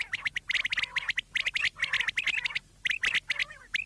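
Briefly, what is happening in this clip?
Rapid, harsh, repeated calls of a game bird of the quail and francolin family, coming in dense bursts with short gaps. A low steady hum runs underneath.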